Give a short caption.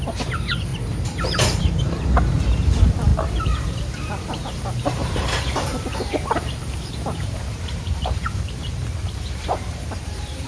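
A flock of chickens clucking in short scattered calls while feeding.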